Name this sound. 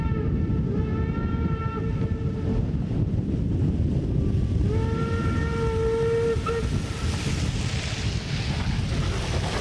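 train whistle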